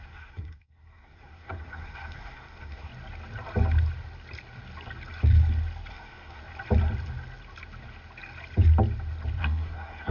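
Paddles of a big voyageur canoe stroking through the water, each stroke a splash with a low thump, about one every second and a half.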